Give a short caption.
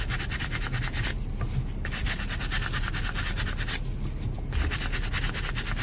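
Sandpaper being rubbed by hand over a hard plastic e-brake handle.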